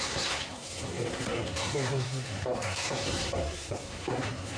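Hands rubbing and rinsing sliced bamboo shoots in a metal pot of water: wet swishing and scraping strokes, irregular and about one a second, with light knocks of the pot.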